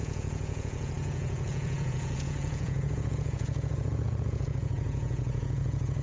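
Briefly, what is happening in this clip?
Yamaha MT-07 (FZ-07) 689 cc parallel-twin engine and exhaust running at low revs, its pitch rising and falling a little with the throttle while the bike rides.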